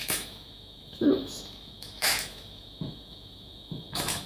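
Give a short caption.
Hard plastic frame parts of an Apidea mating box clicking and snapping as they are handled and pressed together: about six short sharp clicks.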